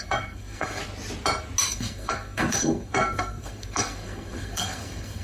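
Metal spoon clinking against glass bowls while scooping chopped vegetables into a bowl of beaten egg: about a dozen sharp, irregular taps over the first five seconds, some leaving a short glassy ring.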